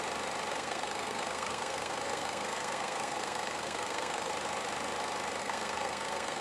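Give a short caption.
Film projector running steadily: a constant mechanical whir with hiss.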